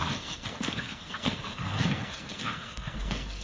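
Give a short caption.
Footsteps and a dog's paws crunching irregularly through snow.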